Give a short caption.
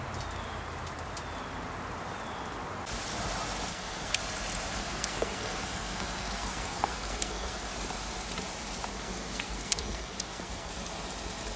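Wood fire crackling in a brick oven.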